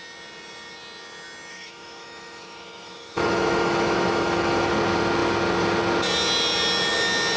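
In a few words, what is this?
thickness planer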